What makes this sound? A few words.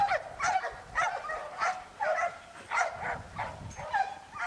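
dog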